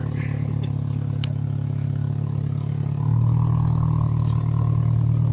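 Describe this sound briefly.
Engine of a car cut in half, running steadily as it drives.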